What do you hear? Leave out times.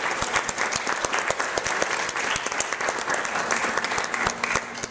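Applause.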